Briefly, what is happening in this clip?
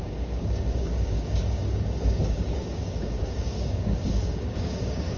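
Steady low rumble of a moving passenger train heard from inside the coach.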